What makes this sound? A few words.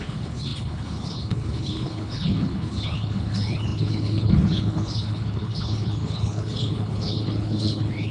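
bird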